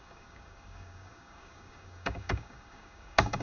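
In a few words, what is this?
computer mouse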